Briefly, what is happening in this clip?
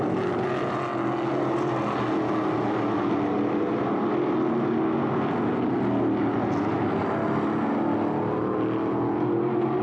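Several winged sprint car engines running as the cars circle the oval, overlapping engine notes rising and falling in pitch.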